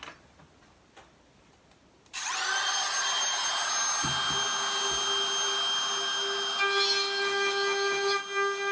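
Cordless trim router switched on about two seconds in, spinning up to a loud steady high whine as it routes a shallow 3 mm recess into lightweight plywood by hand. A couple of light clicks come before it starts.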